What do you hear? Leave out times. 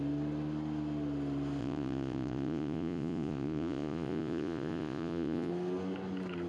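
Yamaha jet ski engine running at speed with a steady drone.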